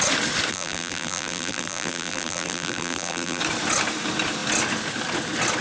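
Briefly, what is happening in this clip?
Lorenz stationary engine and its belt-driven grain crusher running down after being shut off.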